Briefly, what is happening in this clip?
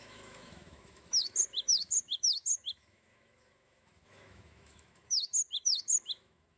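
Cinereous tit (gelatik batu) singing.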